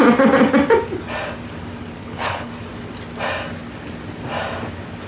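A person breathing hard in slow, heavy puffs about once a second, easing the mouth burn from a Carolina Reaper hot-pepper jelly bean, after a short vocal groan near the start.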